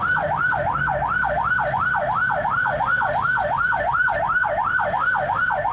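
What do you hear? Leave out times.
Ambulance siren on a fast yelp.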